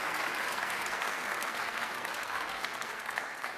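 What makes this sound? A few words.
audience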